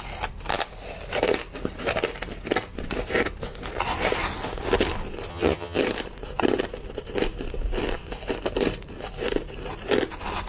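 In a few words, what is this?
ice chewing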